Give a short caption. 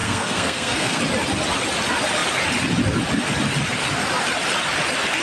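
Heavy hail falling: a dense, steady noise of hailstones striking the patio cover, paving and lawn and splashing into a swimming pool.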